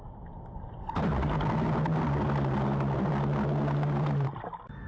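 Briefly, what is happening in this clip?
A man burping underwater, heard through the water.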